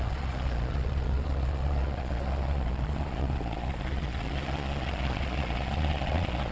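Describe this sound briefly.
A fishing boat's engine running steadily underway, a deep even drone, with wind and water noise over it.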